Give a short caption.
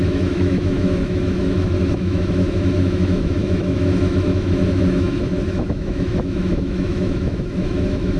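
Motorboat engine running steadily at speed, a constant low drone with an even pitch.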